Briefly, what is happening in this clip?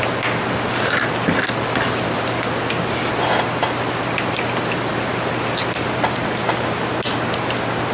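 Small plastic clicks and scrapes from the scissor retainer clips of an HP Mini 5101 laptop key being worked with a small tool and the keycap being handled: scattered single clicks with short scratching stretches.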